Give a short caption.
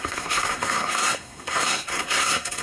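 Hook tool cutting shavings from a wooden bowl turning on a pole lathe.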